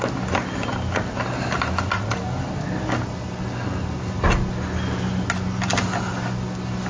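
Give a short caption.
Hand ratchet clicking while bolts are run into a Tecumseh two-stroke engine.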